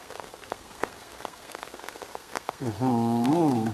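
Steady rain falling, with single drops ticking close by. About three seconds in, a man's voice sounds a drawn-out syllable for about a second.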